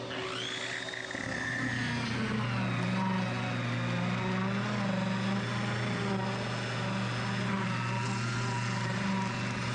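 Angle grinder fitted with a Diamabrush scraping head, starting up and then running steadily under load as it grinds stuck linoleum off an old wood plank floor. The pitch settles after about a second and a half into a steady loud whine over a low hum.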